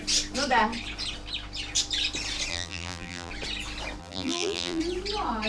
inside the zoomarket: local russians talk, mice and birds
Tallinn, Estonia